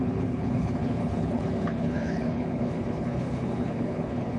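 Passenger train running at speed, heard from inside the carriage: a steady rumble with a constant low hum.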